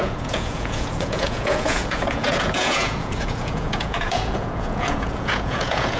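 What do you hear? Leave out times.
A computer power supply being slid out of a sheet-steel PC chassis: a run of metal scrapes, clicks and knocks as it comes free and is handled.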